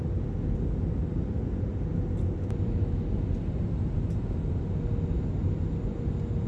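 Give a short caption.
Steady cabin noise inside an Airbus A320 on approach to landing: a low rumble of engines and airflow with a faint steady hum above it.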